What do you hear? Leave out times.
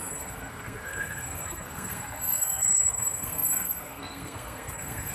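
Steady road traffic, with high-pitched squeals of cars' brakes being applied.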